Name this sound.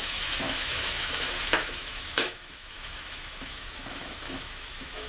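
frying meat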